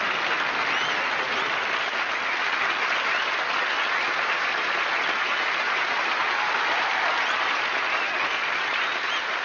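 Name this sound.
applause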